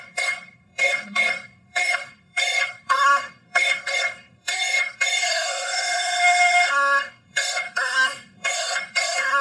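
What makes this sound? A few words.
fish stunner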